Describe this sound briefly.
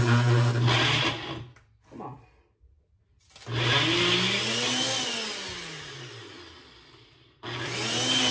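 Ninja personal blender blending a strawberry, oatmeal and milk smoothie in three runs. The first is short.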